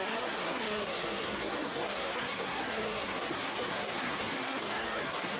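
Niagara's Horseshoe Falls: a loud, steady, unbroken rush of falling water.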